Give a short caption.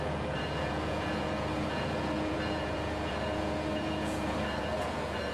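Metrolink F125 diesel locomotive (Cummins QSK95 engine) rolling past close by.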